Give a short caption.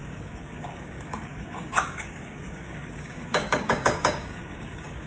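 A metal food can being opened and emptied.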